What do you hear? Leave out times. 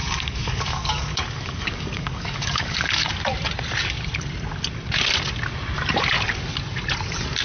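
Shallow muddy water sloshing and splashing in short, irregular bursts as a steel bowl is scooped through it and lifted.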